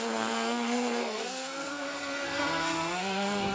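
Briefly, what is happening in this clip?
Small two-stroke petrol engines of several large-scale RC cars, one a 26cc Nutech, racing together. They rev up and drop back over and over, their overlapping pitches rising and falling as each car accelerates and brakes.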